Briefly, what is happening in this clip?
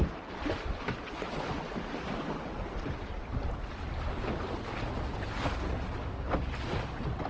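Fast, swollen floodwater river rushing and splashing around a canoe, with sharp splashes of paddle strokes.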